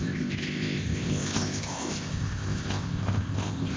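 Several dirt bike engines running together, loud and steady, their pitches overlapping and wavering.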